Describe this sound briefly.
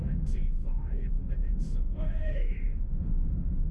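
Road and engine noise heard inside a moving camper van.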